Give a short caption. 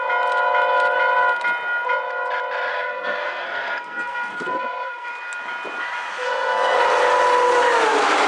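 Level crossing warning bell ringing steadily as a VIA Rail passenger train led by a Siemens Charger locomotive approaches sounding its horn for the crossing: two long blasts, a short one and a final long one that drops in pitch as the locomotive passes.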